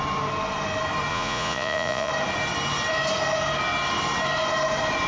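Two-tone emergency-vehicle siren, steadily alternating between a low and a high note about every two-thirds of a second.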